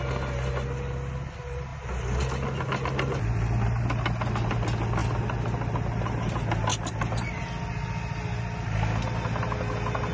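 Construction machine's engine running steadily, with scattered clanks and knocks, a cluster of them about six and a half seconds in.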